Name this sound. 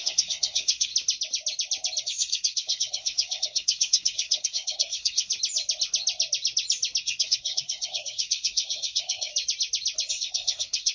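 prinia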